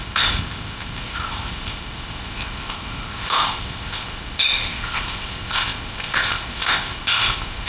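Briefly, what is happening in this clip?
Hands mixing mashed boiled potato with egg in a glass bowl: a handful of short, sharp clicks and scrapes against the glass, spread out over a quiet background.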